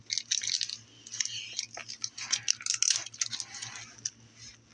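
Plastic string cheese wrapper crinkling and crackling as it is bitten and tugged at with teeth to tear it open, an irregular run of small crackles and clicks.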